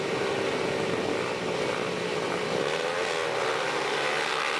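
A row of motocross motorcycles revving their engines together at the start gate: a dense, steady engine noise, with one engine revving up about three seconds in.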